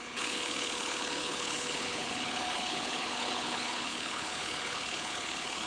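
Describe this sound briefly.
Ecovacs DEEBOT N8+ robot vacuum running as it cleans a hard floor with its mopping plate fitted.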